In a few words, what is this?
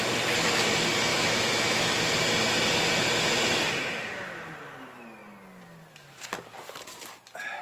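electric motor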